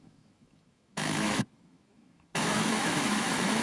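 Tivoli Audio PAL+ radio's speaker giving FM inter-station hiss in two bursts, a short one about a second in and a longer one from about two and a half seconds in, with near-silent muted gaps between as the tuner steps up the dial between stations.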